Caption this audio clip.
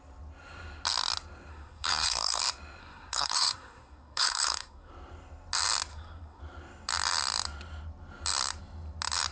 Sound effects > Objects / House appliances
MECHRtch-Blue Snowball Microphone, CU Wrench Nicholas Judy TDC
Blue-brand, Blue-Snowball, foley, ratchet, wrench